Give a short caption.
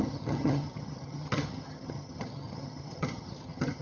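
A multicoloured ball being dribbled on concrete: about nine sharp bounces at an uneven pace.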